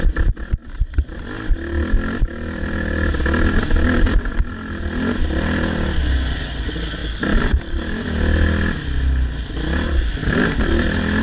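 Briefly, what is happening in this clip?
Dirt bike engine riding a bumpy trail, revving up and down with the throttle, with rattling and knocks from the bike going over bumps.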